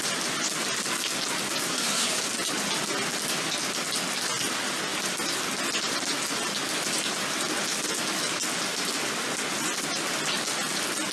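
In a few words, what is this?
rain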